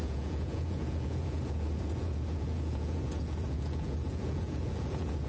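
Heavy truck's diesel engine and tyre noise heard from inside the cab while cruising on the highway: a steady low drone.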